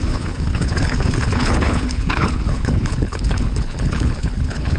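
Mountain bike descending a rough dirt forest trail, recorded on the rider's action camera: a heavy wind rumble on the microphone, with the bike rattling and the tyres knocking over roots and bumps.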